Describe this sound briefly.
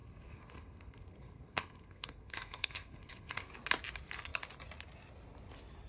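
Crinkling and crackling of a small plastic fingerboard-wheel packet being worked open by hand.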